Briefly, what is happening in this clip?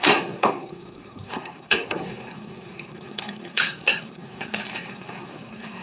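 Handling noises from a UV air purifier's lamp assembly being twisted out of its housing and set down on the floor: several sharp plastic clicks and knocks.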